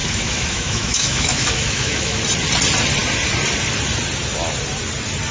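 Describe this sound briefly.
Stir-fry in a steel wok: a steady sizzling hiss over a low rumble.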